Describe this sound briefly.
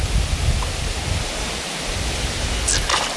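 Low, uneven rumbling microphone noise.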